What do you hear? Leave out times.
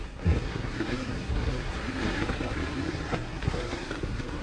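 Hardtail mountain bike descending a rough dirt trail at speed: tyres rolling and skidding over dirt and roots, with the frame and chain rattling and knocking over every bump, over steady rushing noise.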